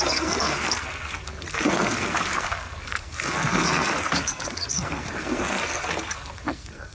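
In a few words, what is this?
rowboat oars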